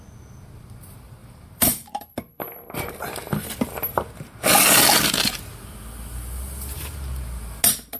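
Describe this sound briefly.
Hammer blows on a brass drift, knocking a press-fit wheel stud out of a GM 14-bolt full-floating rear hub.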